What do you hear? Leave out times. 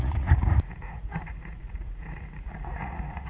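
Wind buffeting and handling rumble on a GoPro action camera's microphone while hikers walk in snow, with irregular knocks of footsteps.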